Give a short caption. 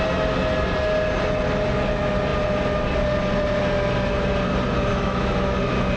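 Daimler Ferret Scout Car's Rolls-Royce B60 straight-six petrol engine running steadily as the armoured car drives along.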